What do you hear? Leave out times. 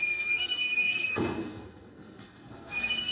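Small hand-held pipe or whistle blown in two long, steady, high-pitched notes.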